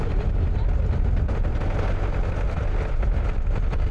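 A tractor engine running close by as it pulls a tree-planting machine through the soil: a loud, steady rumble with a heavy low end.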